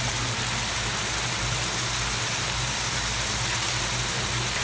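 Garlic, onions and ground meat sizzling steadily in hot oil in a pan while being sautéed, over a constant low hum.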